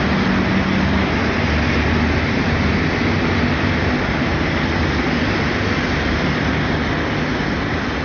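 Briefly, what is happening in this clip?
Steady road traffic on a city avenue: cars and motorcycles passing.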